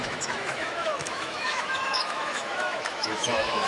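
Basketball arena sound during a stoppage in play: crowd chatter and murmur, with a few short knocks and squeaks from the court.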